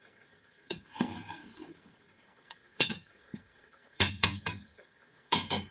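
Metal ladle clinking and knocking against the side of a metal cooking pot during stirring: short, sharp taps, several of them, coming in small groups of two and three.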